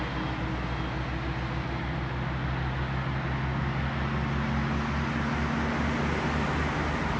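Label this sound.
traffic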